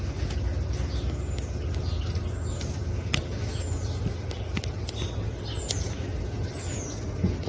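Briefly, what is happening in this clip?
Small birds chirping outdoors.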